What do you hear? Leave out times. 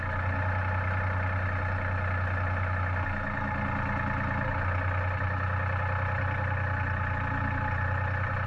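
Branson compact tractor's diesel engine running steadily while the front loader works soil, its low note shifting a few times as the load changes.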